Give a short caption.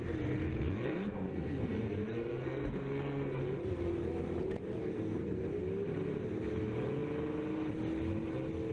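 A demolition derby car's engine heard from inside its stripped cabin, revving up and falling back again and again as the car is driven hard.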